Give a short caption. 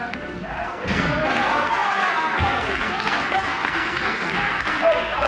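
A basketball is dribbled on a hardwood gym floor, with repeated short bounces among shouting voices in a large hall.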